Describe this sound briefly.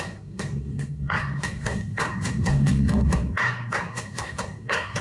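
Kitchen knife mincing garlic on a bamboo chopping board.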